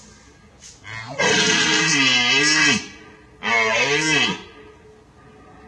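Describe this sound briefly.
Two deep, rough red deer rutting roars.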